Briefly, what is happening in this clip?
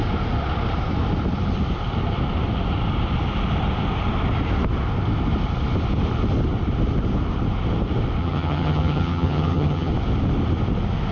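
Steady wind rush on an action camera's microphone, mixed with road-bike tyre noise, as the bike rolls along at around 16 to 20 mph.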